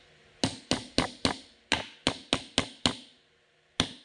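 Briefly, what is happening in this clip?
Sharp metal-on-metal knocks and taps from a forklift transmission's clutch drum assembly as a hand works its parts down onto the shaft.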